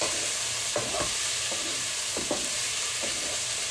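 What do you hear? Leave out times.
Food sizzling in a pan while a spatula stirs it, knocking and scraping against the pan at an uneven pace.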